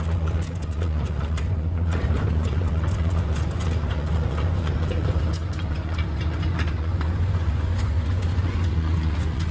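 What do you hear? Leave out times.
Caterpillar 305.5E2 mini excavator's diesel engine running at a steady speed with a dense diesel clatter, while the machine is worked on its tracks.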